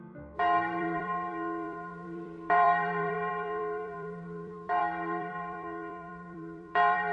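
A bell tolling slowly, struck four times about two seconds apart, each stroke ringing on and fading into the next.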